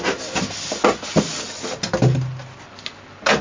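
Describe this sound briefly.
Rubbing and scraping as hands handle parts inside a 3D printer.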